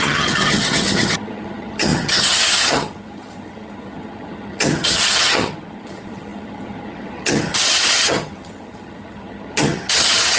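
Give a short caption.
Electric arc welding at low amperage on the thin steel of a scooter exhaust pipe.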